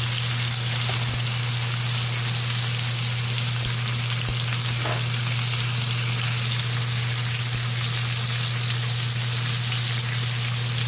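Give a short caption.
Beef rib-finger meat sizzling as it fries in butter in a stainless steel pan.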